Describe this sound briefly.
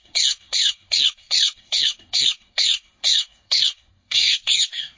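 Indian ringneck parakeet calling loudly.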